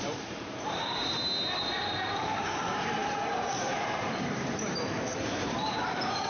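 Dodgeballs bouncing and smacking on a gym floor amid players' shouts, ringing with the echo of a large hall, with a short high squeak about a second in.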